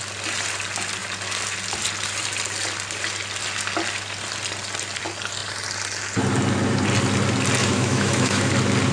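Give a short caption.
Chicken breast pieces sizzling and crackling as they fry in oil in a non-stick pan, turned with a wooden spoon.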